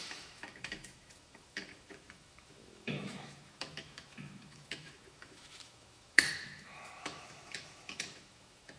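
Needle-nose pliers working the cotter pin on an ATV's rear axle nut: scattered small metallic clicks and ticks with some glove rustle, and one sharp click about six seconds in.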